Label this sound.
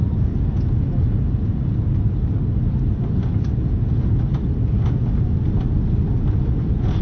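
airliner cabin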